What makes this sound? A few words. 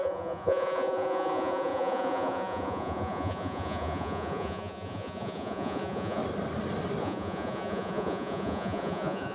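freight train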